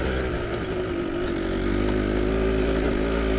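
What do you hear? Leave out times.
Kawasaki KDX220SR dirt bike's single-cylinder two-stroke engine running under way at low to moderate revs, its pitch rising and falling with the throttle.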